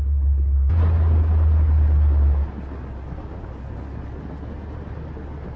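1998 Fiat barchetta with its 1.8-litre four-cylinder engine, driving along with a steady low rumble of engine and wind. About a second in the sound turns brighter with the hiss of tyres on asphalt, and a little before three seconds the deep rumble drops away, leaving a quieter road noise.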